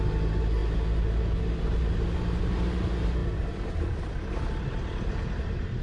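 A 4x4 vehicle driving on a sandy bush track: a steady engine drone with road rumble, easing slightly a little past halfway.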